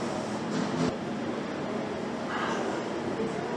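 Factory-floor machine noise in an electric-drive assembly line: a steady din with a single knock about half a second in and short hisses.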